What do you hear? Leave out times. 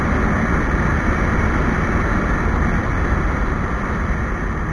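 Motorcycle riding along at speed.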